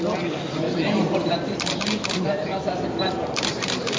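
Camera shutter clicks in quick runs of two or three, about two seconds in and again near the end, over the chatter of a crowd.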